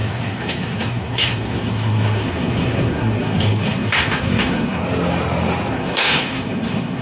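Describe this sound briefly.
Plastic packaging rustling and crinkling as a black plastic mailer bag and plastic-wrapped barber tool packs are handled.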